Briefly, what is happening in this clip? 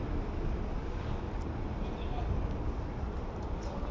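Outdoor parking-lot ambience.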